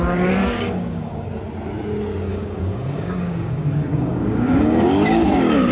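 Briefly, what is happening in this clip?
Several cars accelerating hard away one after another, each engine climbing steeply in pitch as it revs.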